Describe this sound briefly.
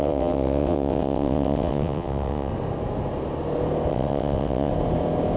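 Honda PCX 125 scooter's single-cylinder engine running on the move, with wind and road rush.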